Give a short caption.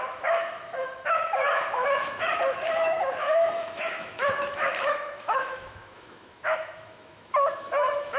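A pack of beagles baying while running a rabbit, several hounds' cries overlapping in quick repeated bursts.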